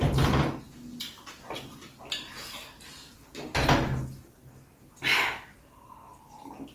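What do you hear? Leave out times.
Eating and drinking sounds close to the microphone: chewing on food eaten by hand, and sips from a plastic cup.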